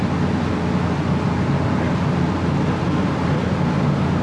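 Steady rushing noise with a low mechanical hum underneath, unchanging throughout.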